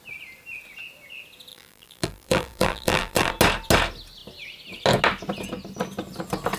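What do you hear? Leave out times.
Metal parts of a rusty butter churn's crank and gear mechanism clinking and rattling as they are handled and taken apart.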